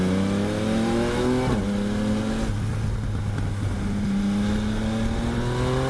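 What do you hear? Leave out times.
Yamaha Tracer 900 GT's 847 cc three-cylinder engine accelerating hard through the gears, its pitch rising in each gear and dropping sharply at each upshift, over and over.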